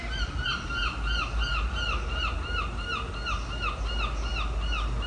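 A bird calling over and over, a quick run of short down-slurred notes, about three a second.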